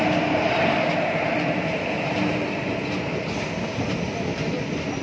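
Steady running noise of a passenger express train heard from on board: wheels rolling on the rails and the coaches rattling as it moves at speed, with a faint held whine.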